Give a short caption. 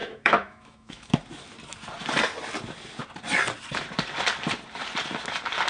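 Cardboard shipping box being opened by hand: irregular rustling and scraping of cardboard and packing tape tearing, with a few sharp clicks and knocks scattered through.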